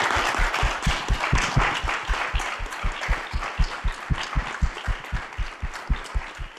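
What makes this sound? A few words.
applause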